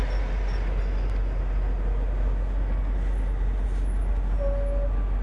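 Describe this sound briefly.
Military 8x8 heavy-haul trucks loaded with bulldozers on low-bed trailers driving past on a paved road: a steady diesel engine and tyre noise with a deep, constant low rumble.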